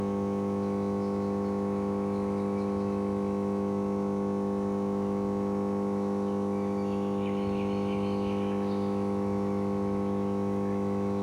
Morasko, campus of UAM univeristy - power station
recorded at the door of a power station. coarse buzz of a transformer. bird chirps echoing of a wall of a nearby building.